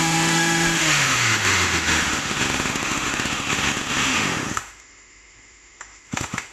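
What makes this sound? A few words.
brush cutter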